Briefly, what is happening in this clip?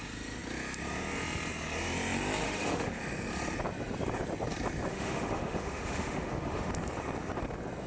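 Dirt bike engine running at low speed on a rough trail, with frequent short knocks and rattles over the bumps.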